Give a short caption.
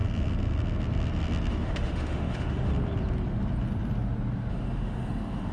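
Road traffic on a city street: a steady low rumble of passing cars.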